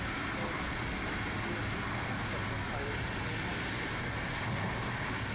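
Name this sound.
train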